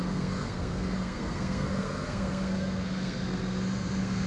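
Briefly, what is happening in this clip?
Kawasaki Z650's parallel-twin engine running under way at a nearly steady pitch, with wind noise around it.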